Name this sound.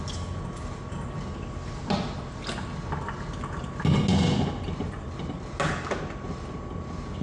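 kitchen sink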